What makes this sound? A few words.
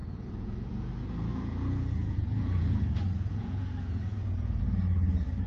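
vehicle engine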